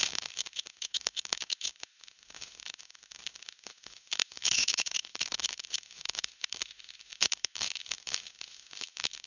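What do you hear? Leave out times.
Panasonic RX-FS430 radio cassette player being reassembled by hand: a steady run of irregular plastic clicks, taps and scrapes as the circuit board is fitted into the plastic case and the case is handled and closed.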